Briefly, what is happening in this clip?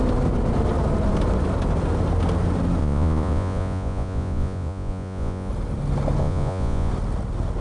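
BMW R1200 GS Adventure's boxer-twin engine on the move.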